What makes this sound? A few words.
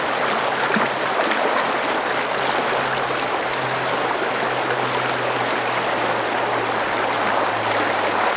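river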